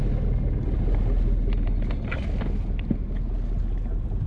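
Wind rushing over the microphone with sea water washing around a small wooden boat, and a few faint ticks in the middle.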